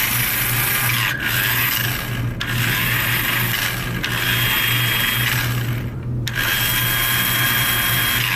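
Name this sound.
toy truck motor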